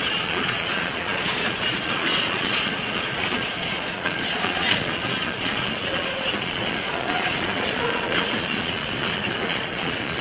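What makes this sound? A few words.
freight train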